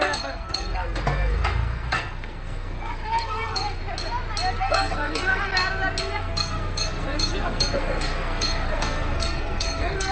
India, Karnataka, Bijapur, Upli Buruz, Jar manufacturing, muezzin
Karnataka, India, 8 March 2011, 18:40